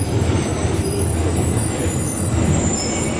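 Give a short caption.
Tokyo subway train running along a platform, heard from the platform.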